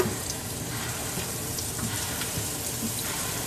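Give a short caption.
Small dollops of panquecillo batter frying in hot oil in a pan: a steady sizzle that builds as more batter goes in, with scattered crackles and pops.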